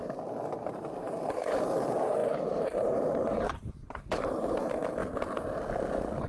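Skateboard wheels rolling loudly over stone paving. The rolling drops out briefly twice, each time followed by a sharp clack of the board, once near the middle and again toward the end.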